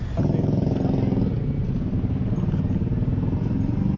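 A motorcycle engine running close by: a steady low engine note with a fast pulsing, coming in suddenly about half a second in.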